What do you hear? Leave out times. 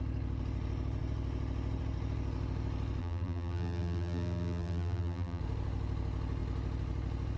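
Aprilia Tuono V4 1100 RR's 65° V4 engine, heard from the rider's seat, running at steady revs.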